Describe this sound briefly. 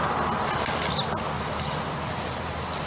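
Axial SCX10 RC rock crawler's electric drivetrain running slowly as the truck crawls over rock and dirt, with its tyres scrabbling on the ground.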